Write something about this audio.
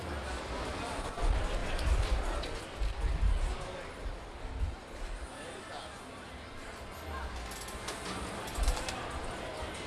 Soundscapes > Urban
Las Vegas Casino Slot Machines 1
Typical Las Vegas Casino Slot Machines sound.
casino, slot-machine, slot